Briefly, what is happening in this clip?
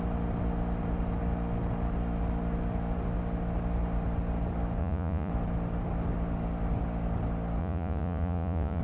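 Motorcycle engine and exhaust running at steady cruising revs, with wind noise underneath.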